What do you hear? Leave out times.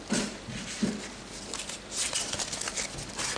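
Pokémon trading cards and their booster-pack wrapper being handled: soft rustles, crinkles and light clicks.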